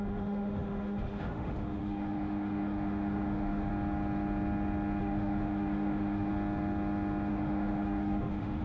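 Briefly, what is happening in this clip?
Yamaha 9.9–15 tiller outboard motor running steadily at cruising speed, pushing an aluminium boat along, with an even engine drone.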